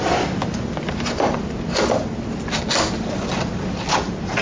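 Flat cardboard product box being pried open by hand: light rustling with about five sharp taps and knocks of cardboard against the table, the loudest about one and a half seconds in.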